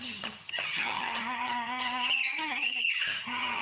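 A toddler's wordless vocalizing: one long drawn-out sound held on a steady pitch, then a shorter one near the end.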